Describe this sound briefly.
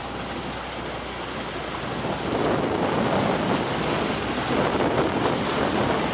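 Wind buffeting the microphone over the rush of water on a yacht under way at sea.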